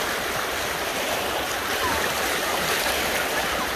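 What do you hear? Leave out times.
Sea waves washing steadily against a rocky shore, a continuous surf noise.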